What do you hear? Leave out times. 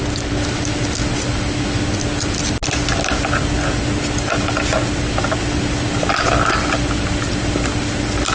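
A raccoon handling a hanging plastic hummingbird feeder.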